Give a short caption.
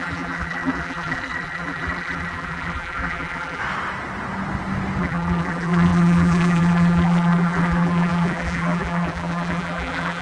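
Cars driving along a road.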